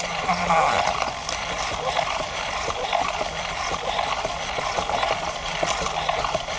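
Hexapod robot's small hobby servos creaking and grinding as its legs step; their gears are nearly worn out. A dense, continuous run of clicks and scrapes.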